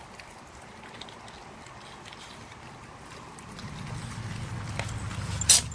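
Puppy chewing raw fish, faint gnawing with a few small ticks. About three and a half seconds in, a low rumble builds, and a single sharp knock comes near the end.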